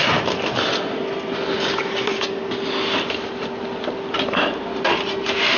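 Rustling noise with scattered light clicks, louder in the first half-second, over a faint steady hum.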